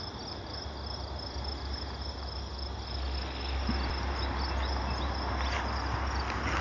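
Crickets trilling in steady high-pitched pulsing chirps that fade out about six seconds in. Near the end come a few sharp crackles of footsteps through grass.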